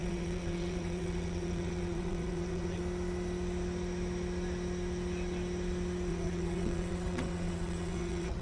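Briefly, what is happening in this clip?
Truck engine running at steady revs.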